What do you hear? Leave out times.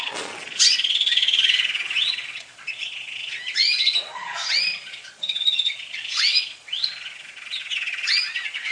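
Male domestic canaries singing: long, continuous rolling trills laced with many quick, sharp sweeping notes.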